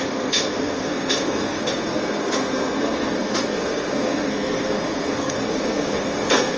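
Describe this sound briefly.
Sharp clicks and knocks at irregular intervals.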